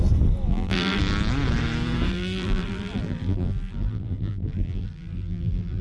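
Wind buffeting the microphone with a heavy low rumble, and a man's voice making sounds without clear words in the first half.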